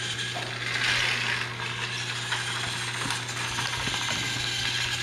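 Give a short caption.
Battery-powered Thomas the Tank Engine toy train running on plastic track, its small motor and gears whirring steadily.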